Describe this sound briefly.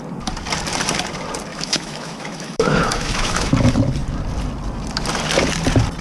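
Dead elm branches being worked off in the crown: wood cracking and breaking, with scraping and rustling of limbs and leaves.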